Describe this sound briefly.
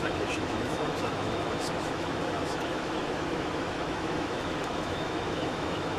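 Steady cockpit noise of a Cessna Citation Encore business jet in flight on approach.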